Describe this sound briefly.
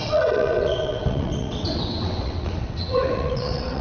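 Basketball bouncing repeatedly on a hard court floor as players dribble and pass, with players calling out to each other now and then.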